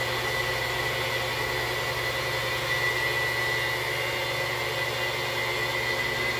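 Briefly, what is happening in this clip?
Electric polisher running steadily with a 3M 4100 Super Shine pad spinning on wet shower glass, buffing off hard-water spots. It makes a constant motor whine with a steady high tone.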